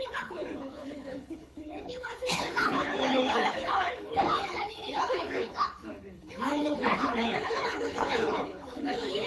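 Several people talking at once, lively overlapping voices with no single speaker standing out.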